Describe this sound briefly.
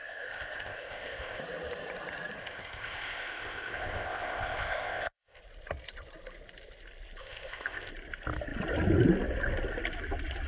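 Muffled underwater noise picked up by an action camera in its waterproof housing.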